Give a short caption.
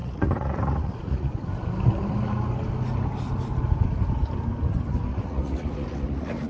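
Fishing boat's engine running, its low hum shifting in pitch now and then, with wind buffeting the microphone.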